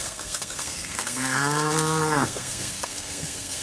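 Hereford beef cow mooing once. The long call starts about a second in, rises and then holds for about a second and a half before trailing off. There are light rustling clicks of the herd pushing through tall brush.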